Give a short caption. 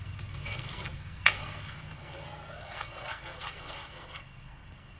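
A metal ladle stirring beaten egg into a thick curry in a pan on the stove, over a low steady hum. A sharp clink.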